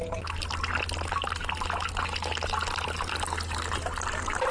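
Water dripping and trickling from the sand tier of a hanging cloth filter into a metal catchment cup: a steady run of small drips. A brief louder noise comes near the end.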